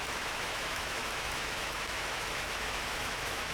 Berlin Bürknerstr., backyard window - it begins to rain
its raining finally
17 July 2010, 02:00